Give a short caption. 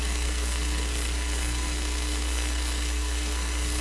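Steady low electrical mains hum in the broadcast audio feed, with a few faint steady tones above it and nothing else.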